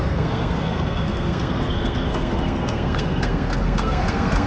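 Street background noise with a run of light, irregular clicks and taps.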